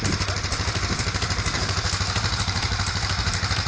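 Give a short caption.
Quad bike engine running under load close up, with a rapid, even beat, as its rear tyres churn through deep mud.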